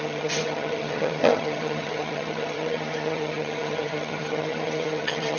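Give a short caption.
Metal clinks and scrapes of hand tools being handled under a truck over a steady hum.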